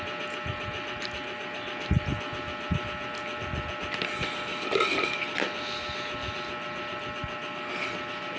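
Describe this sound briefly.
Handling and drinking from a plastic cup of tea with tapioca pearls: scattered short clicks, taps and sips.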